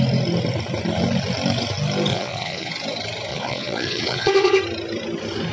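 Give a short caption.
Truck engines running as laden sugarcane trucks pass on a hill road.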